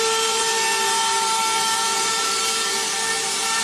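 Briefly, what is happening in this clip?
Spindles of a multi-spindle CNC router running at high speed, giving a steady whine with overtones over a hiss of cutting as the router works aluminum composite panel.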